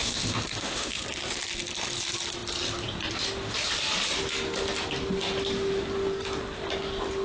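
Irregular crunching and crackling clicks, with a steady droning tone coming in about halfway through.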